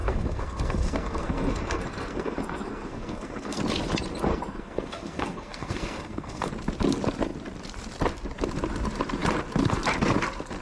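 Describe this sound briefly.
Enduro mountain bike ridden over rough trail: tyres on dirt and stones, with the bike's frame, chain and parts rattling and knocking irregularly throughout.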